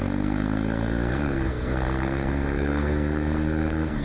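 KTM RC single-cylinder motorcycle engine accelerating hard, its pitch climbing steadily. There is a brief dip in pitch for a gear change about one and a half seconds in and another near the end, with wind rushing past.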